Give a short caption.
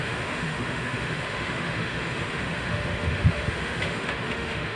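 Heavy diesel construction machinery running steadily, engine noise with a low rumble.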